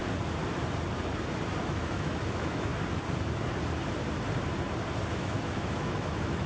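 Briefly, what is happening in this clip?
Steady rushing noise of wind and choppy water, heaviest in the low range, with no distinct engine note standing out.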